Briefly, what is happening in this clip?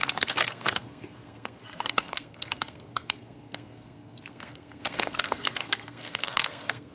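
Plastic snack bag crinkling as it is handled.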